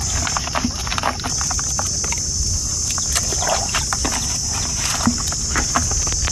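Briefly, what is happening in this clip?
Gloved hands sorting the catch in a plastic bucket.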